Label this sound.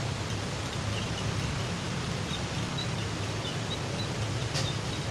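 outdoor ambience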